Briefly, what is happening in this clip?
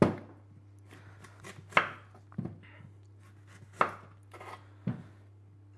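Knife slicing a raw sweet potato into chips on a wooden chopping board.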